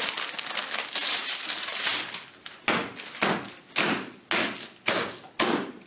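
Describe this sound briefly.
People laughing: a long unbroken stretch of breathy laughter.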